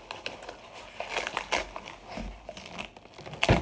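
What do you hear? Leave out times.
A cardboard box of cornstarch being handled and torn open, its packaging crinkling and crackling, with scattered sharp knocks and clicks.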